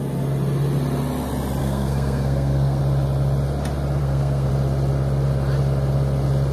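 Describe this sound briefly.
Diesel engines of a Hitachi excavator and an Isuzu Elf dump truck running steadily.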